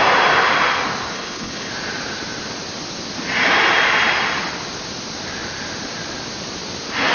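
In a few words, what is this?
breathing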